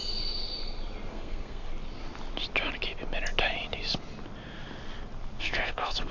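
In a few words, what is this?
wild turkey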